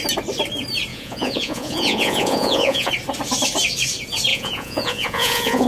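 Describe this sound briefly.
Chickens clucking in short, low calls, several times.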